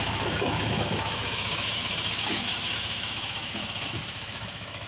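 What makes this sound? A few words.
diesel engine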